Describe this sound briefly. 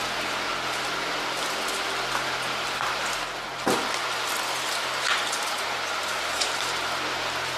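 A tarot deck being handled and shuffled: a few scattered soft clicks and taps of cards over a steady background hiss.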